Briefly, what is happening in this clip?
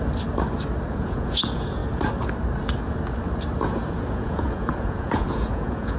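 Tennis balls struck back and forth in a steady baseline rally on a hard court.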